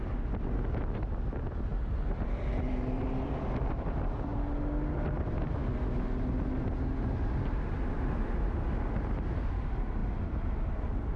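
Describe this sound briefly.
In-cabin sound of a BMW M4 Competition's twin-turbo inline-six driven hard on a race track. The engine note climbs under acceleration and drops back at gear changes and braking, over constant wind and tyre noise.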